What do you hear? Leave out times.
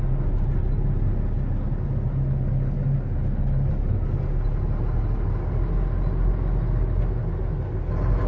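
Mack ENDT673 Thermodyne turbo-diesel inline-six of a 1978 Mack CF611 fire truck running steadily at low speed, heard from inside the cab.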